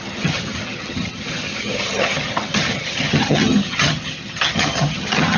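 Scattered light clicks and paper crinkling from a box of Whitman's assorted chocolates being handled and picked through.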